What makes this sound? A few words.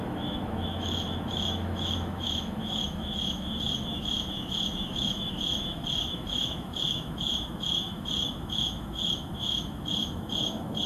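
cricket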